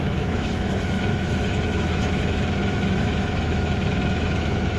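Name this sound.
siren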